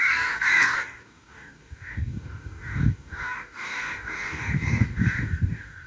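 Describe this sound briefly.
Crows cawing over and over, harsh calls in quick runs separated by short gaps.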